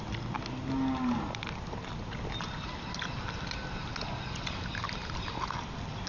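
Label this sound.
cow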